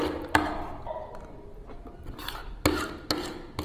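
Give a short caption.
Someone eating from a plate.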